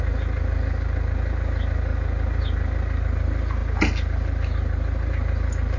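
A vehicle engine idling steadily in the background, a low, even rumble, with a single sharp click about three and a half seconds in.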